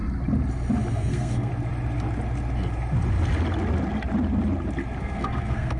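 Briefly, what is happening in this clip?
Underwater recording of a steady low boat-engine hum carried through the water.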